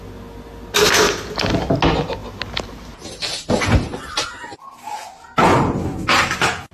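Several sudden knocks and bangs: a loud one about a second in, smaller ones in the middle, and two more near the end.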